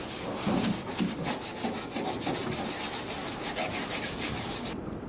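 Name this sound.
hand sanding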